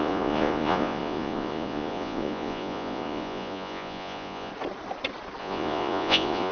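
Road and engine noise heard from inside a moving car, a steady rushing hiss. It fades as the car slows for a junction and picks up again as it pulls away, with a few sharp clicks near the end.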